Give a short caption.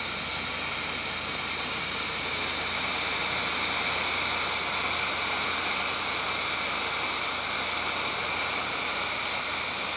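Fagor Splendid 10-quart pressure cooker venting steam through its lid valve.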